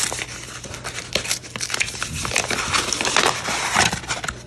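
Plastic packaging crinkling and rustling as it is handled, with scattered crackles and clicks, the loudest about three and a half seconds in.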